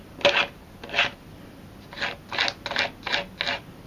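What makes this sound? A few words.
file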